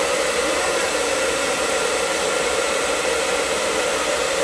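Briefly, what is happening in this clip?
Handheld hair dryer running continuously, a steady rush of blown air with a constant hum.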